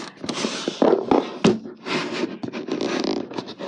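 Close handling noise of objects being fumbled with right at the microphone: rubbing and scraping, broken by several sharp clicks and knocks.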